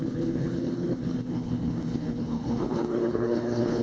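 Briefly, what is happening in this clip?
Suzuki GSX650F's inline-four engine running at a steady cruise under wind noise.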